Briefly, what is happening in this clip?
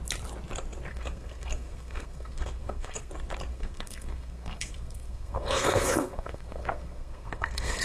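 Close-miked eating sounds of cream pasta: steady wet chewing with small clicks and smacks.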